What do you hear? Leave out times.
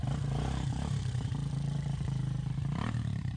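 Off-road engines running.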